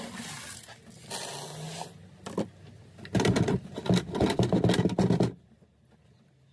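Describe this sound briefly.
Dry pigeon corn rattling and scraping against a wooden hopper feeder's trough as it is moved around, in repeated bursts.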